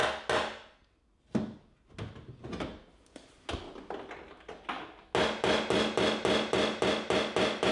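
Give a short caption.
Polished body hammer tapping quickly and evenly on a steel car fender, with a dolly pressed against the back of the panel, each strike ringing metallically: hammer-on-dolly work knocking a dent's crown down into the body line.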